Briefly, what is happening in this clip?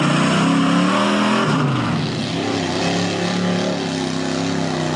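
Chevy mud trucks' engines revving hard in a mud pit, the pitch climbing and dropping again and again as the tyres churn and throw mud.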